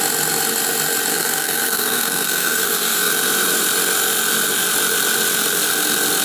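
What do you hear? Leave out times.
Handmade DC electric motor with a magnet rotor and a brush-and-commutator, running at a steady speed with a continuous whir made of several steady pitches.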